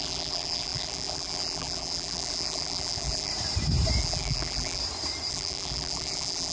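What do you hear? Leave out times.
Steady high insect chirring, with scattered light knocks and rustles from goats stepping and browsing among twigs and grass.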